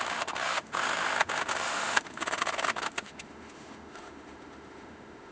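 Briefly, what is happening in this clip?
Hand sanding with a small piece of sandpaper along the edge of a cut opening in thin wood veneer.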